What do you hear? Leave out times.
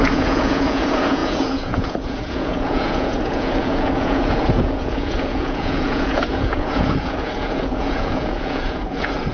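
Mountain bike being ridden fast along a dirt singletrack trail: a steady rolling and rattling noise from the tyres and drivetrain, with a constant hum under it.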